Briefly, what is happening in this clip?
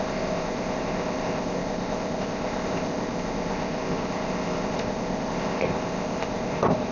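Steady electrical hum.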